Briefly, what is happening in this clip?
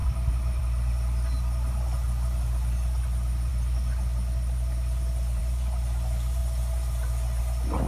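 Steady low mechanical hum of a moving center-pivot irrigation tower.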